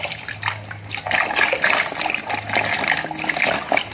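Water pouring from a plastic tub into a basin of water, splashing and sloshing, getting busier and louder from about a second in.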